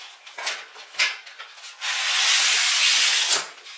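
Exo Terra styrofoam terrarium background sliding out of its cardboard box. A few light knocks and rustles of the box come first, then about two seconds in a loud scraping rub of foam against cardboard that lasts about a second and a half.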